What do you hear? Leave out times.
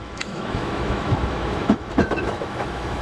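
Ground beef cooking in a frying pan on an induction cooktop: a steady sizzle over the cooktop's fan hum.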